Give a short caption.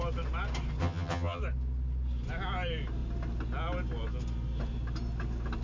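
Excavator diesel engine and hydraulics running steadily under working load, heard from inside the cab.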